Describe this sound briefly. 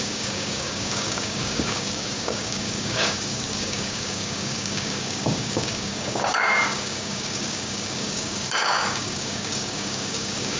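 Chorizo, onion and garlic sizzling steadily in a frying pan, with about six short, sharp handling noises scattered over it.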